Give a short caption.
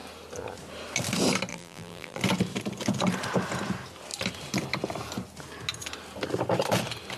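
Clicks, taps and rustling of makeup products and containers being handled: plastic caps and cases clicking, with bursts of rustling.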